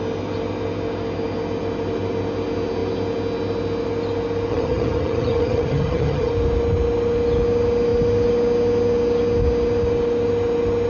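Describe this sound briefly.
Beko WM8120 washing machine spinning with a steady motor whine.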